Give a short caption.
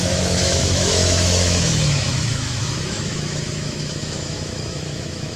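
A motor vehicle engine running steadily.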